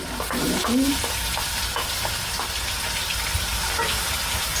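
Chopped onion sizzling in hot cooking oil in a large metal pan, just added to start sautéing, with a wooden spoon stirring and lightly ticking against the pan.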